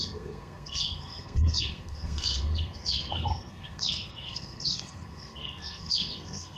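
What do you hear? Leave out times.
Small birds chirping.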